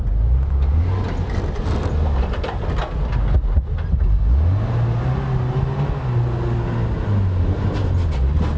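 UAZ-315195 (UAZ Hunter) off-roader's engine revving hard under load as it climbs a steep sandy slope. The revs rise about halfway through, then dip and pick up again, with scattered clatter on top.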